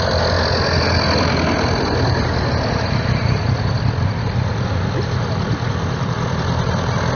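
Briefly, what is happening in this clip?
A procession of old tractors and a Land Rover driving past one after another on a lane, their engines running steadily and swelling and fading as each goes by.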